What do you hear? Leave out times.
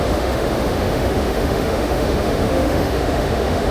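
Small river's current rushing steadily, a constant even noise without breaks.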